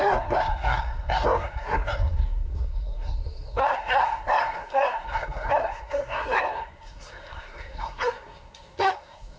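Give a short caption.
A pack of dogs barking and yipping together, many voices overlapping.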